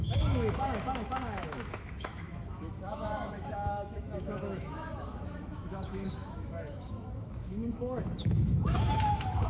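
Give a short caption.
Dodgeballs thudding on the gym floor and against players, with players shouting and calling out across the court.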